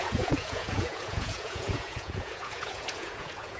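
Wind buffeting the microphone in irregular low rumbling gusts over a steady rushing hiss of wind and choppy sea.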